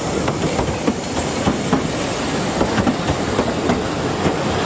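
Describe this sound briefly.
Narrow-gauge steam train passing close by, its coaches' wheels clicking over the rail joints in a continuous clatter.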